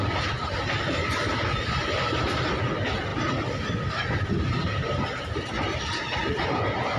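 Loaded freight wagons of a goods train rolling past at steady speed: a continuous rumble of wheels on rail with an irregular clatter as the wheels cross rail joints, and a thin steady whine above it.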